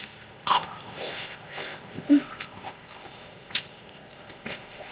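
Close-miked eating sounds: a mouthful of rice and smoked pork being chewed, with a string of short wet mouth clicks and smacks, and fingers mixing rice on the plate.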